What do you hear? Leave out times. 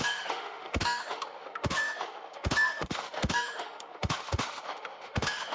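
Atlas Gunworks Erebus compensated pistol firing a string of about a dozen shots at a steady pace, with steel plate targets ringing after the hits.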